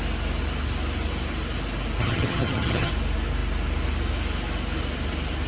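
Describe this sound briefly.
Steady low rumble of an idling vehicle engine, with an even hiss above it.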